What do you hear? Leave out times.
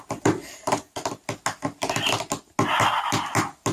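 Fingertips tapping quickly and irregularly on a tabletop, faking the clatter of a computer keyboard so it sounds like a bank clerk looking something up in the system.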